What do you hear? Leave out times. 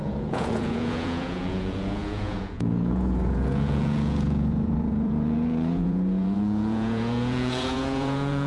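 Straight-piped car engine accelerating hard through the gears.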